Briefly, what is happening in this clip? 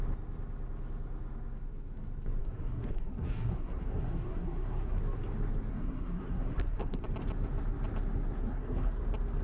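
Truck engine running with road noise, heard from inside the cab while driving.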